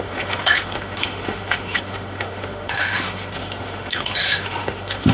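Metal spoon and fork clinking and scraping against ceramic bowls: a handful of separate clinks, a couple of them ringing briefly.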